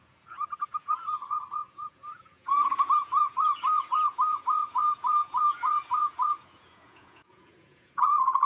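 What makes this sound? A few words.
zebra dove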